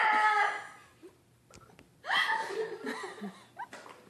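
People laughing: a loud burst of laughter at the start, a short lull, then more laughter a couple of seconds in.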